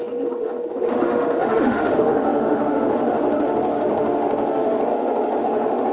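Domestic sewing machine stitching free-motion quilting through a quilt, running quietly at first and then speeding up about half a second in to a steady, fast stitching run.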